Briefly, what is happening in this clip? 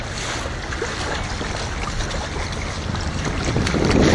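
Wind buffeting the microphone over small waves washing onto the sand.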